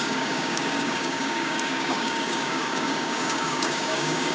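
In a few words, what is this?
phone parts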